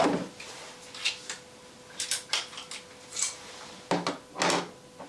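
Handling noises from pistol gear (holster, magazine, pistol) being picked up and set down on a stand: a string of light clicks and knocks, with two louder clunks about three and a half seconds in, over a faint steady hum.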